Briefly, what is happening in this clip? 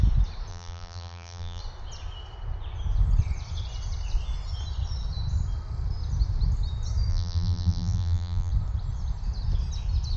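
Several small woodland birds singing and calling, with quick chirps and trills throughout.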